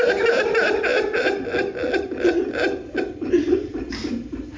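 Weeping aloud: quick, broken, sobbing voice pulses that die down toward the end.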